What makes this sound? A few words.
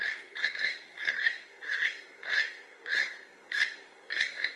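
animal calls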